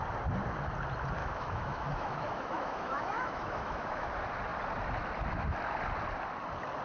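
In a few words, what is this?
stream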